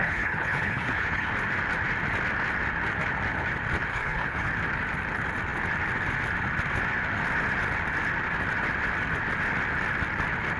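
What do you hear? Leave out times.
Electric toy train's motor and gears running steadily as it travels along its plastic track, heard close up from a camera riding on the train: a constant whirring with a low rumble.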